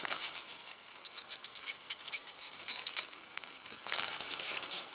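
Pet mice squeaking: a quick run of short, high chirps, over rustling in the wood-shaving and paper nest bedding.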